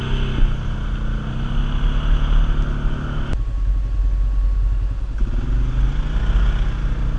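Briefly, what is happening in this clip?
Polaris Sportsman ATV engine running as the machine is ridden, heard from the seat, with a heavy low rumble.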